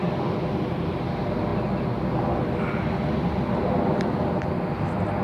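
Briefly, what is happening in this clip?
A formation of six U.S. Army helicopters flying past, making a steady drone with no change in loudness.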